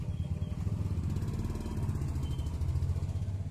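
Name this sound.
motorcycle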